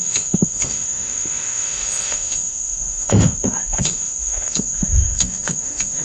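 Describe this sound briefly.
A steady, high-pitched insect chorus. Scattered clicks and knocks come from a redfish being handled and laid on a measuring board in a plastic kayak.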